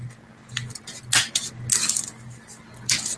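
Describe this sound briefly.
Dry milkweed stems being broken and stripped by hand to free their fibers: a handful of sharp, scattered snaps and crackles.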